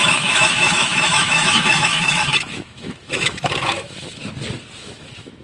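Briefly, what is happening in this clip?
Hand ice auger boring into lake ice: a steady grinding scrape of the blades in the ice.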